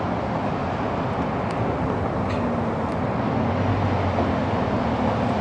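Steady noise of passing motor traffic that swells up just before and then holds level, with a faint low hum and a few faint high clicks.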